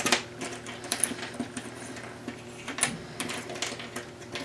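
Jigsaw puzzle pieces clicking and tapping on a tabletop as they are handled and sorted, with a strong tap just after the start and another about three seconds in.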